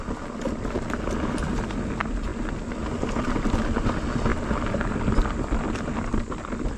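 Ibis Ripley mountain bike rolling over a dirt trail: a steady crunch of tyres on ground with many scattered clicks and rattles.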